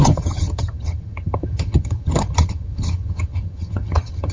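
Colour paper being folded and creased by hand: irregular soft crackles and rustles, with a louder crackle about a quarter second in.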